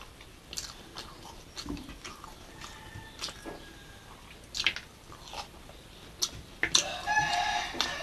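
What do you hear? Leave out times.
Close-up mouth sounds of a person eating rice and fried vegetables by hand: chewing with many small sharp clicks and crunches.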